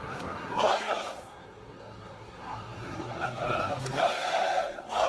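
A group of soldiers shouting together, with loud shouts about half a second in and a longer run of shouting near the end over crowd noise; the sound fades out at the very end.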